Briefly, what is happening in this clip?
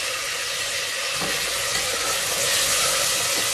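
Boiled lamb cubes sizzling as they brown in hot olive oil in a stainless steel pot, a steady frying hiss. A wooden spoon stirs them now and then with light knocks.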